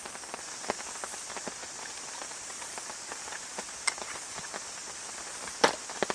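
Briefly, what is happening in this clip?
Light rain falling.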